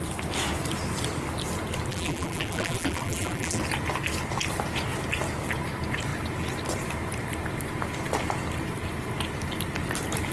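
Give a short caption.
A cat and a dog eating raw salmon: faint, irregular chewing and biting clicks.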